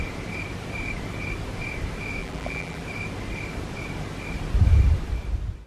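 Cricket chirping steadily, about two even chirps a second, over a low rumble. A louder low rumble comes about five seconds in.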